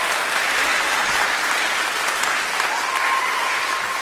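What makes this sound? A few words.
applause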